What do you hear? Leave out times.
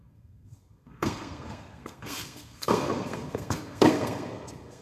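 Tennis ball being struck by rackets and bouncing on an indoor hard court.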